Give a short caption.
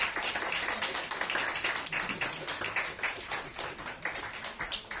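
Audience applauding: dense, steady clapping, loud, beginning right after the performance's closing word.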